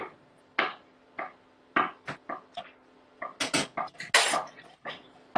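Kitchen knife knocking on a wooden cutting board while dicing feta cheese into small cubes: separate knocks about every half second at first, bunching into a quick run of strokes about three and a half seconds in, then a few more.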